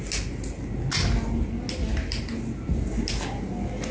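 Scattered light clicks and rattles of plastic hose fittings being handled and fitted onto an expandable hose end, with one louder click a little under a second in.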